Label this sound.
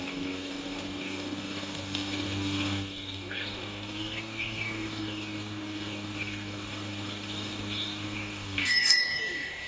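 birds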